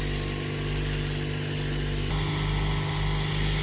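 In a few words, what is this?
fire truck engine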